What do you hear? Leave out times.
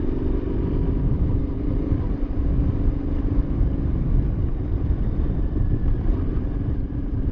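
Yamaha Ténéré 700's parallel-twin engine running at low speed over a rough dirt track, with a heavy low rumble.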